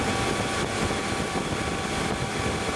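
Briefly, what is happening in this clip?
Ski boat's engine running steadily at towing speed, with a steady whine over the rush of wind and churning wake water.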